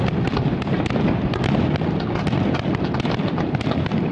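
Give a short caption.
Aerial fireworks going off without a break: many sharp bangs and crackles overlapping in a dense, steady stream.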